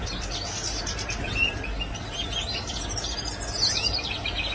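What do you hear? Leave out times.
European goldfinches chirping and twittering in irregular bursts of short, high calls, over a steady low background hum.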